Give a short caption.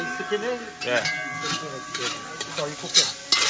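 Long metal spoon stirring and scraping curry paste frying in oil in a large aluminium pot, with the paste sizzling. This is the curry being cooked down in hot oil before water goes in.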